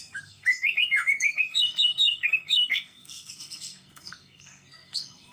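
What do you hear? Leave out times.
Male greater green leafbird (cucak hijau) singing in bouts of rapid chirps, trills and whistled notes, with short pauses between the bouts.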